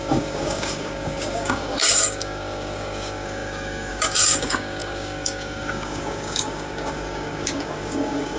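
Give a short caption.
Scattered sharp clicks and taps from hand cutting of craft material.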